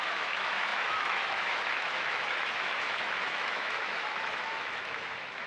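A large arena crowd applauding, with a few high cheers over the clapping, dying down near the end.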